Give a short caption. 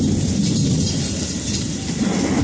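Thunder rumbling over steady heavy rain.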